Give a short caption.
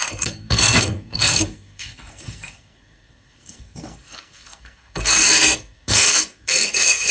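Thick wire brush scrubbing flaky rust off an old steel sword blade by hand, a rasping back-and-forth scrape.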